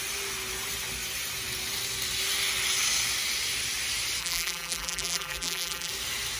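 N scale model locomotive and train running on Kato Unitrack, a steady faint hiss of the small motor and wheels on the rails. It grows louder as the train comes closest, about three seconds in, then eases off.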